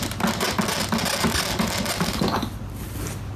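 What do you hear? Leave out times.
Hand screwdriver turning screws inside a polystyrene foam box, a scratchy rubbing with many small clicks as the shaft grinds against the foam.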